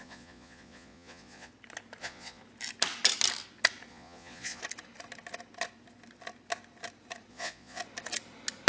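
Screwdriver turning the mounting screws of a plastic USB wall outlet, a run of light, irregular clicks and ticks of metal on plastic, with a louder scrape of handling about three seconds in.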